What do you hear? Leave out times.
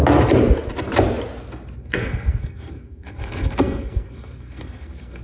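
Bench chisel pushed by hand into kerfed hardwood, splitting off and prying out the waste to clear a half-lap notch: a series of short scraping, cracking strokes of wood splitting.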